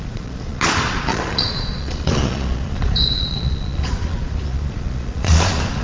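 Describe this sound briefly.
Badminton rally.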